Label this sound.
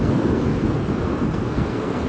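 surf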